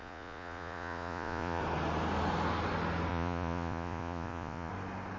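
Motor vehicle engine and road noise swelling in, loudest about two and a half seconds in, with a steady low engine hum beneath, then easing slightly.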